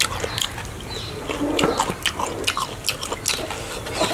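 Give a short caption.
Close-up chewing and crunching of raw vegetables.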